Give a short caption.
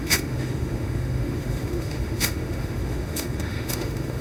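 Hands squeezing a soft foam pineapple squishy toy: faint handling noise with about five short, sharp clicks spread through it, over a steady low hum.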